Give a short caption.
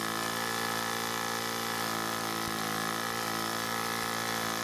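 Small brass model steam engine running fast on steam from a small boiler: a steady, high-pitched buzz from its rapid strokes over a hiss.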